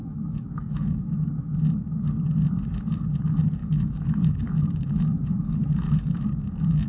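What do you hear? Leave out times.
Steady low rumble of wind and road noise on the microphone of a moving bicycle, unbroken and loud throughout.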